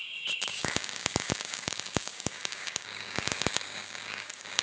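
Stick-welding arc on a galvanized-to-mild-steel pipe joint, striking suddenly at the start and then crackling steadily with dense, sharp pops.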